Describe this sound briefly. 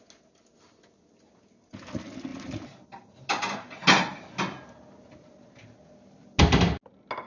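Dishes and kitchen utensils knocking and clinking: a few scattered sharp knocks.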